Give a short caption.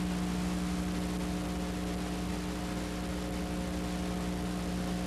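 A steady hum of a few fixed tones over an even hiss, with no other sound: the background noise of a silent home-movie film's transfer.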